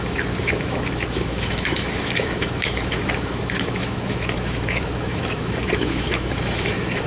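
Two people biting into and chewing burgers close to the microphone: soft, scattered wet mouth clicks, a few a little louder than the rest.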